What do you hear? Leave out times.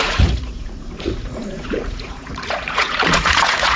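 A hooked bass thrashing and splashing at the water's surface in two bursts.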